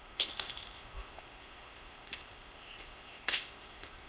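About five scattered, sharp clicks of a computer mouse and keyboard at a desk, the loudest about three and a half seconds in, over faint room hiss.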